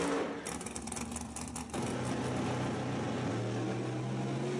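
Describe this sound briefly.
Drag racing cars' engines revving hard and running down the strip, their pitch repeatedly climbing and dropping as they accelerate. The sound changes abruptly several times between passes.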